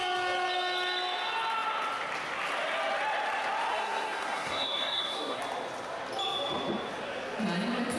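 Basketball arena sound during a game: a ball bouncing on the hardwood over steady crowd noise. A horn sounds for about a second and a half near the start, and short high whistle blasts come about halfway through.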